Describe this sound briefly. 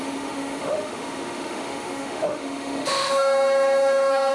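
Carbide 3D 2.2 kW spindle spinning a 1/2-inch two-flute upcut endmill at about 18,000 RPM with a steady whine.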